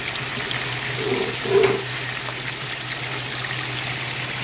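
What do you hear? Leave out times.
Water rushing steadily over a vibrating gold sluice's riffles, over the steady low hum of the sluice's vibrator running at its 30-volt first setting.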